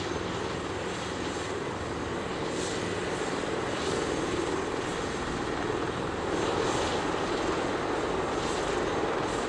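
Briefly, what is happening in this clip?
Airbus H145 helicopter's turbines and rotor running steadily.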